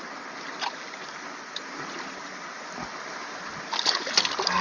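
Steady rushing of river water around a boat, with a few faint clicks and, near the end, a cluster of small knocks and clicks.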